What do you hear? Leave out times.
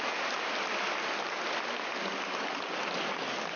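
A crowd of children clapping their hands in steady, continuous applause, many quick claps blending together.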